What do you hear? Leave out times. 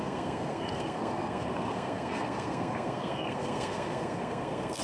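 Masking tape being peeled off a car's painted hatch.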